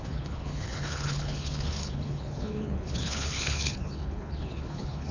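A hand concrete edger scraping along the edge of wet concrete against a wooden form, mostly in the middle, over a steady low hum and faint bird calls.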